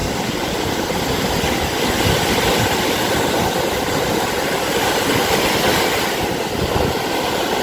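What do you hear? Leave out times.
Small Lake Michigan waves breaking and washing up a sandy shore: a steady rushing wash of surf that swells and eases slightly.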